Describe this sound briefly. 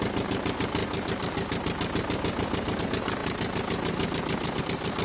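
Aircraft piston engine running steadily at a raised speed, with a fast, even stream of firing pulses.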